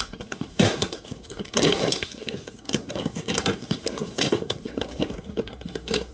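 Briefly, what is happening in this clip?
Plastic cat-food bag crinkling and dry kibble rattling as the bag is handled and tipped toward a bowl, with scattered clicks and small knocks throughout.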